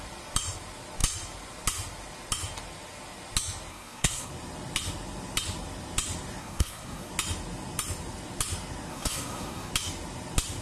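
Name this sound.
hammer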